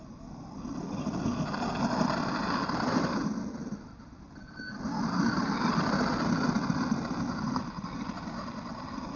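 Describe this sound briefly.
DHK Wolf 2 1/10 electric RC buggy with a brushless motor driving hard on a dirt track.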